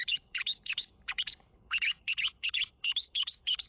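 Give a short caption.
High, quick chirping calls.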